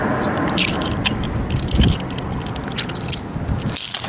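Gritty crunching and scattered sharp clicks of wet sand being scraped and dug through by hand, over a steady low hiss.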